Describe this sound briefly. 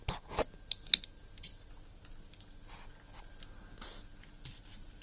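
Kitten nibbling and chewing dried bonito flakes from a hand, faint crunching and crackling of the dry flakes.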